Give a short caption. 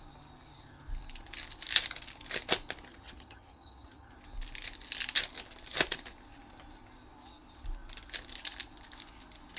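Foil trading-card pack wrappers being torn open and crinkled, in repeated short crackling bursts with quiet gaps between them, faint.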